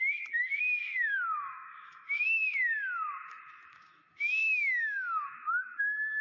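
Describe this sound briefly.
Hill myna whistling.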